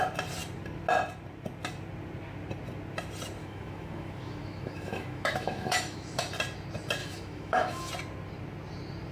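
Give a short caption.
A metal cooking utensil clanking and scraping against a pan while a vegetable stir-fry is stirred. The clanks come irregularly, in short clusters.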